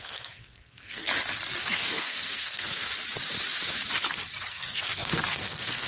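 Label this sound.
dry leaves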